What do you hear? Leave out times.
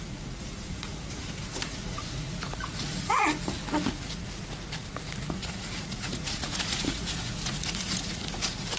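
Young puppies whimpering and yelping as they tussle.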